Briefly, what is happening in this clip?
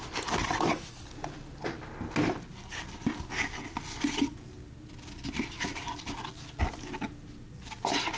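Handling noise from unboxing a trading card hobby box with gloved hands: cardboard and foam scraping and rubbing.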